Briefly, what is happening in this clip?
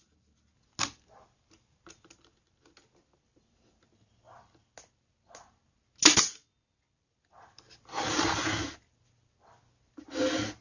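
Pneumatic nailer driving nails into pine.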